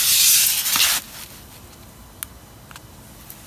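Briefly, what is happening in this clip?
Handling noises.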